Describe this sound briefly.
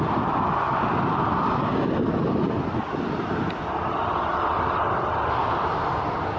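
Ryanair Boeing 737 twin-jet engines at takeoff thrust.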